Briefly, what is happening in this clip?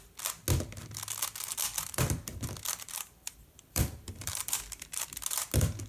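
A stickerless 3x3 speed cube is turned fast by hand, giving rapid runs of light plastic clicking as its layers snap round.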